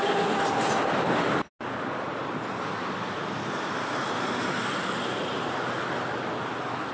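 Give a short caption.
Steady rush of turbulent, foaming river water.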